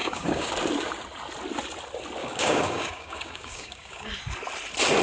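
Shallow river water splashing as a bamboo polo fish trap is plunged down into it, with two louder splashes about two and a half seconds apart and lighter sloshing from wading in between.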